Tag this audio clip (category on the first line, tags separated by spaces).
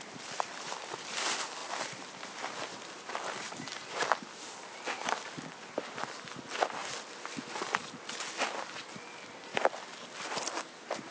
Soundscapes > Nature
dirt field-recording nature walking ambiance walk steps footsteps